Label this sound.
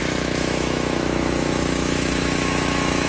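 generator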